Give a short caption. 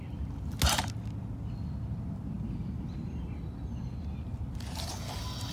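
Toy dinosaur and stick handled on mossy ground.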